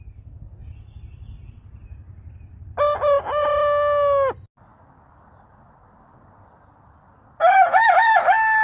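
Roosters crowing: two crows from two different birds. A lower-pitched crow comes about two and a half seconds in, and a higher one near the end. Each opens with a few short broken notes and ends on a long held note.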